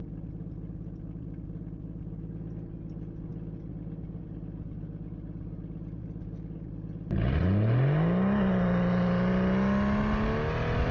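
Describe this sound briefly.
Turbocharged RB20DET straight-six in a Nissan 240SX under hard acceleration on a dirt road.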